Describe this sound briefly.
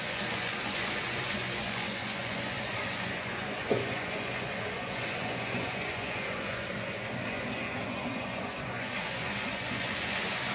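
Bathtub tap running into a shallow tub of water while a dog is rinsed, with water poured over it from a plastic pitcher; the hissing splash fades and comes back several times.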